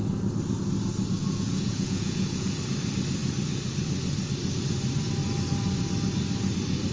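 Distant train, heard as a steady low rumble that carries across the valley.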